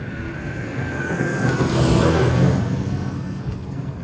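A snowmobile engine running, with a low steady hum and a thin whine, swelling to its loudest a little after halfway as the machine passes close, then easing off.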